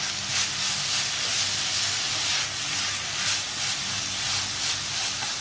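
A spatula stirring and scraping grated coconut with sugar around a nonstick pan on the flame, in repeated soft strokes with a faint sizzle, while the sugar melts into the coconut. A steady low hum runs underneath.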